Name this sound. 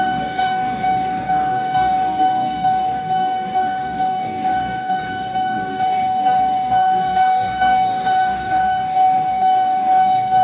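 crossing bell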